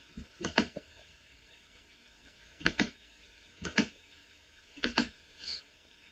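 Computer mouse clicks: four sharp clicks spaced one to two seconds apart, each a quick press-and-release double tick, with a fainter click near the end.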